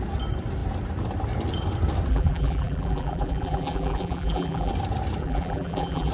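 Outdoor street ambience with a steady low rumble, and a faint, high metallic clink repeating about every second and a half.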